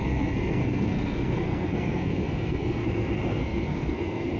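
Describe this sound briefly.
Diesel-hauled passenger train passing close by.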